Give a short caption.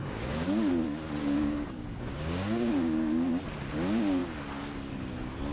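Motocross bike engine, heard from on the bike, revving up and easing off again and again as the rider works the throttle and gears around a dirt track, with a few brief lulls.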